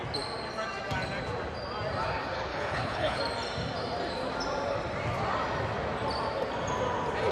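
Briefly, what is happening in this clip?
Basketball game sounds in an echoing gym: a ball bouncing on the hardwood floor and indistinct voices of players and spectators.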